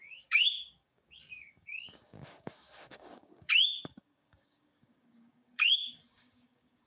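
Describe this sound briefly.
Budgerigar chirping.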